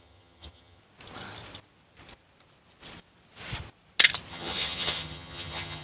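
Dry dead leaves and fronds crackling and rustling as hands rummage through them, a few scattered clicks at first, then much louder crackling that starts suddenly about three and a half seconds in.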